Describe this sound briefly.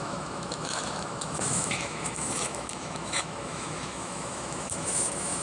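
Soft handling noise.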